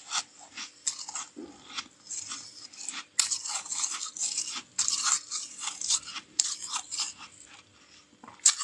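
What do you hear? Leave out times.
Crunching and chewing of fluffy freezer frost, bitten off in mouthfuls.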